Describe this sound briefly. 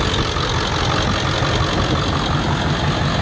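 Ford 7.3-litre Power Stroke turbo-diesel V8 idling steadily, heard up close in the engine bay.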